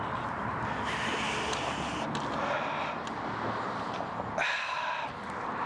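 Passing road traffic: a steady rushing of tyres and engine that fades about four and a half seconds in, followed by a brief high-pitched squeal.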